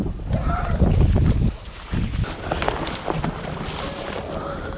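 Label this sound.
beagle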